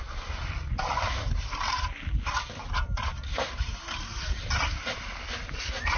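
Animal calls, one arched call loudest near the end, over a steady low rumble.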